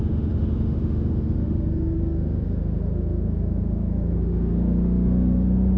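Suzuki V-Strom DL650's V-twin engine running under way, a steady drone. About four and a half seconds in, its pitch rises a little and it grows louder.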